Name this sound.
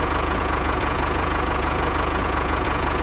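tractor engine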